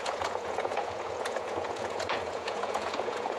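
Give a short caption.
Wood fire in a fireplace crackling faintly, with scattered pops.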